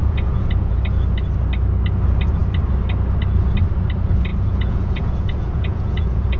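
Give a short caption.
Steady low drone of a Volvo truck's engine and road noise, heard inside the cab at highway speed.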